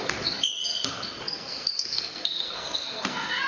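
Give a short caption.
Basketball bouncing on a hardwood gym floor during play, with many short high sneaker squeaks and voices calling out, echoing in the large hall.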